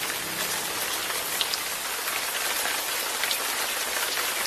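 Steady rain falling, a dense even hiss with occasional sharper individual drops. The last faint low notes of the jazz ballad die away in the first two seconds.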